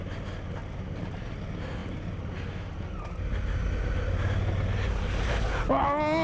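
Wind buffeting the microphone over the low rumble of an adventure motorcycle riding a dirt track, growing louder about three seconds in. Near the end a held sound with a wavering pitch comes in.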